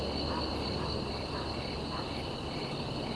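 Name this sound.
cricket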